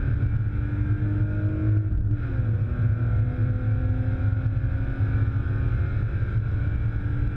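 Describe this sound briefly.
BMW E36 328i's straight-six engine heard from inside the cabin at full throttle.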